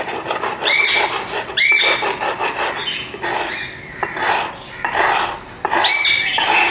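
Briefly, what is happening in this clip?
A clove rubbed back and forth on a wet sharpening stone in a bowl of water, ground down into the water.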